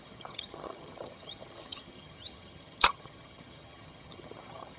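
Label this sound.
ambient noise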